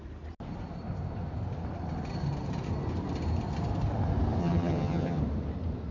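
A car driving slowly past over a cobblestone street, its tyres rumbling on the stones. The rumble builds to its loudest a little past the middle as the car draws close, then eases off as it goes by.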